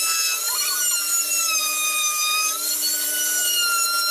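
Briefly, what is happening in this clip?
Handheld electric power tool cutting timber.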